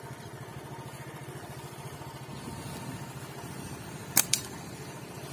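Motorcycle engine running steadily with a rapid low pulse. Two sharp clicks close together about four and a half seconds in.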